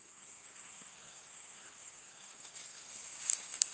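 A steady high-pitched chorus of insects, such as crickets, buzzing continuously in the swamp. Two short sharp clicks come close together near the end.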